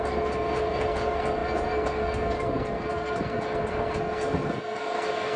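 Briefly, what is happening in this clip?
A train running close past the platform: a loud, steady two-note whine over a low rumble, with a quick regular clicking of wheels over rail joints.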